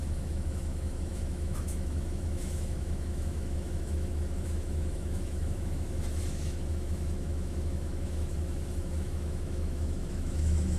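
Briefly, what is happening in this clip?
LiAZ-4292.60 city bus's diesel engine heard from inside the bus.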